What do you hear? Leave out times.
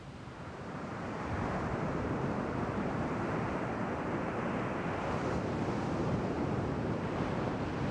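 Ocean surf breaking and washing up a sandy beach. The rush of water swells and fades in four long surges.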